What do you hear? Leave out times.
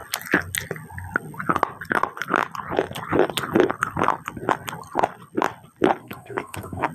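Close-mic biting and chewing of crunchy baked clay pieces: dense, rapid crackles and crunches throughout.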